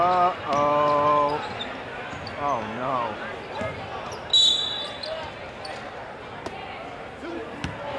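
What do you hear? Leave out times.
Basketball game in a gym: a ball dribbled on a hardwood court over crowd noise.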